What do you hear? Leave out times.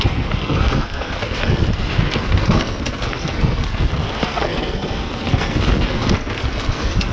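Wind buffeting the microphone of a ride camera during a mountain bike descent, with tyres rolling over rough trail and the bike clattering through many small knocks.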